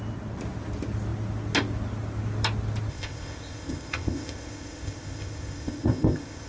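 A boxer puppy's teeth and paws clicking and knocking against a glass door as it bites at it: a few sharp separate clicks, then a louder cluster of knocks near the end, over a steady low hum.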